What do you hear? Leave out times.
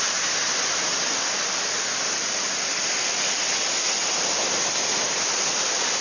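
Pacific Ocean surf breaking and washing up a sandy beach, rising and falling with each wave in about four surges.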